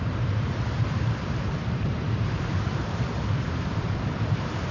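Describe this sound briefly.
Steady rushing of river rapids, white water running over rocks.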